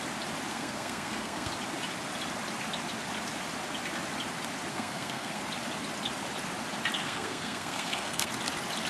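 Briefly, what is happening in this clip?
Small wood cooking fire crackling under a pan of hot oil: a steady hiss with scattered small pops.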